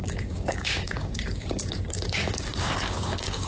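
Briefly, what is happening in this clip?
Mame Shiba Inu chewing a green dental chew: faint, irregular crunching bites and clicks of teeth on the chew.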